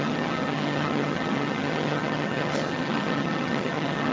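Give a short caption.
Steady hum of a Keisei AE series train standing at the platform, its air conditioning and electrical equipment running.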